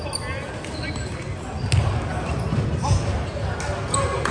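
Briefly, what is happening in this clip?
Indoor volleyball game in a large echoing gym: players' shouts and chatter, with repeated sharp knocks of the volleyball being hit and bounced on the hardwood floor. Brief high squeaks, as of sneakers on the court, come a few times.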